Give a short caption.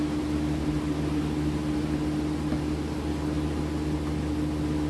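Steady mechanical hum with a constant low tone, like a motor or fan running, unchanging throughout.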